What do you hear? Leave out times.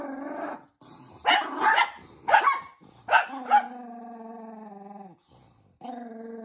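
Toy poodle growling and snarling in long, wavering bouts broken by sharp barks, angry at having a sock pulled onto its paw.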